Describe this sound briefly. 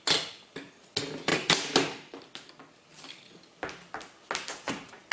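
Sharp knocks and taps on a wooden plank floor, coming in irregular runs.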